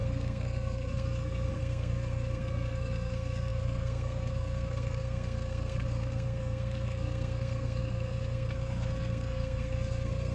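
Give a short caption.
Boat motor running steadily at trolling speed: a constant whine over a low rumble, unchanging throughout.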